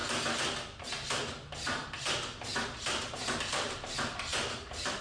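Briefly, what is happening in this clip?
Plastic clicking and clacking from a Fantastic Gymnastics toy, its controls pressed over and over to swing the gymnast figure around the bar.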